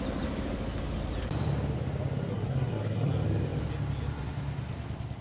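A motor vehicle's engine running close by, a low hum that comes in about one and a half seconds in, is loudest a little past halfway and then slowly eases off. Before it there is general outdoor noise.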